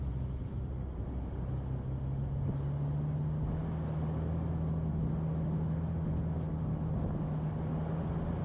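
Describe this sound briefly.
Toyota Land Cruiser 80 Series's 4.5-litre straight-six engine running and pulling away slowly.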